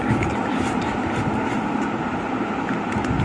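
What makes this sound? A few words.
scissors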